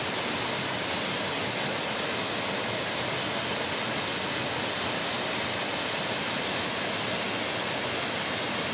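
A mountain waterfall's steady rush of falling water, an even hiss that does not change.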